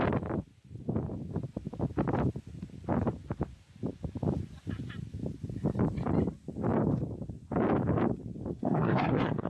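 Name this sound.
wind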